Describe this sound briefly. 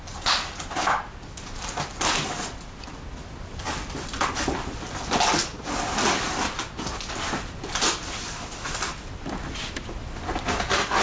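Plastic packing tape on a cardboard shipping box being cut and pulled away by hand: a string of irregular scraping, crinkling and rustling noises as the tape and cardboard are worked.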